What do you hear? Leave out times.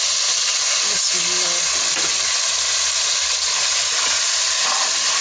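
Chopped tomatoes frying in hot ghee with browned onions in a metal pot: a steady sizzle while a metal ladle stirs and scrapes the mixture.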